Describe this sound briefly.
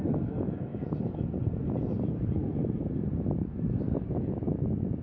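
Boeing C-17 Globemaster III's four turbofan engines running as the transport jet rolls on the runway and flies low past with its gear down, a steady whine over a deep rumble. The sound changes abruptly several times where the footage is cut.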